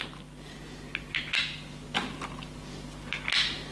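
Lead pellets being picked from a metal tin and pressed one by one into an FX Sideshot rotary air-rifle magazine, with the magazine indexing round: a string of sharp little metallic clicks, several coming close together.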